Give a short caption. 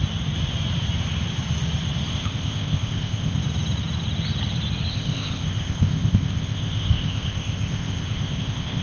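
Steady outdoor insect chorus, a continuous high buzzing, over a low rumble.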